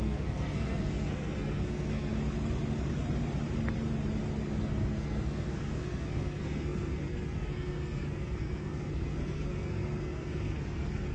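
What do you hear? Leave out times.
Diesel engine of a Bull HD76 backhoe loader running as the machine drives, a steady engine note over dense low noise.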